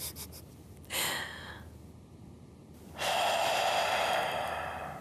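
A person's breathing: a short breath about a second in, then a longer breathy exhale that fades away.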